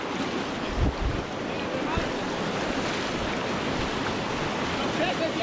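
Fast, flood-swollen river rapids rushing over boulders: a steady, loud whitewater rush. A few low thumps on the microphone come about half a second in.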